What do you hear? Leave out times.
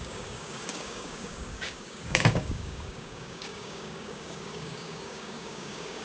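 Honeybees buzzing steadily around an open hive.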